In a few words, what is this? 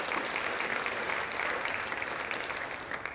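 audience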